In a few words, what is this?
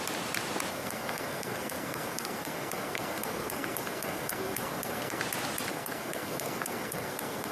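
clapping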